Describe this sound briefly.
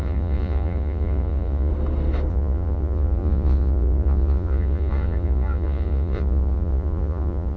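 Car driving, heard from inside the cabin: a steady low rumble of engine and tyres on the road.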